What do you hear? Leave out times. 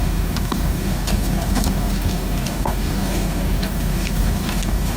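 Akita dog gnawing a wooden bird perch: faint, scattered clicks of teeth on wood.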